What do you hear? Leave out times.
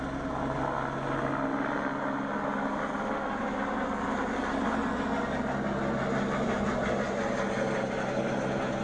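Helicopter flying overhead, a steady low rotor and engine drone that grows louder.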